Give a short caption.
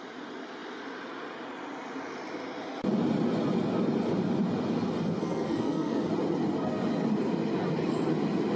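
Narrow-gauge Zillertalbahn train carriages running along the track, heard from aboard: a steady rumble and rattle of wheels on rails.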